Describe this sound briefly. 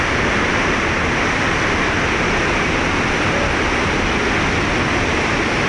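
Swollen, muddy Himalayan river in flood rushing through rapids: a loud, steady rush of churning white water.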